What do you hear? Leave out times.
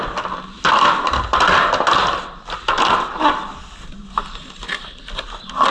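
A plastic toy front loader being handled, tipped over and knocked on a tiled floor: irregular bursts of plastic clatter and scraping.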